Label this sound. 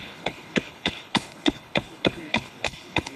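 wood knocking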